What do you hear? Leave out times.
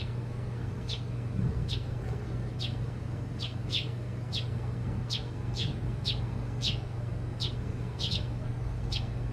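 Eurasian tree sparrow chirping.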